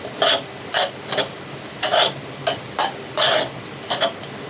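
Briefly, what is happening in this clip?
A metal spoon stirring and scraping a dry, crumbly mixture in a wooden bowl.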